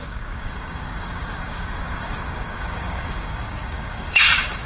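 A baseball bat strikes a pitched ball once, about four seconds in: a sharp crack with a short ringing tail. Insects keep up a steady high trill behind it.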